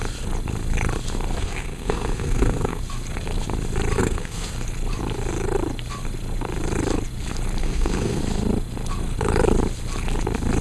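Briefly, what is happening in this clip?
Calico cat purring steadily close to the microphone.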